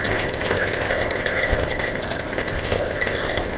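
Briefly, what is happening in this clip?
Spinning reel being cranked to bring in a hooked fish, its gears rattling with a fast run of small ticks as the handle turns.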